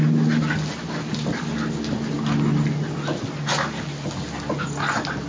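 A puppy and an adult dog playing, panting and scuffling, over a steady low hum. A sharp click comes about three and a half seconds in.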